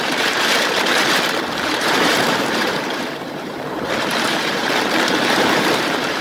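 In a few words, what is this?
rain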